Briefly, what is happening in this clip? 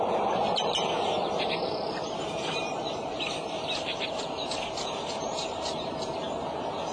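Small wild birds chirping, with many short high calls scattered throughout, over a steady background hum.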